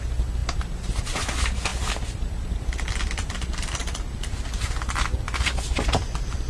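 Pages of a paperback book riffled and flicked by hand: bursts of paper rustling mixed with light clicks and taps of fingers against the pages and cover.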